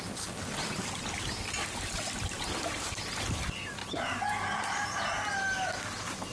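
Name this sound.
rooster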